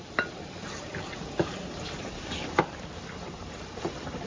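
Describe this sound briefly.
Marinated chicken sizzling in hot oil in a frying pan on high heat.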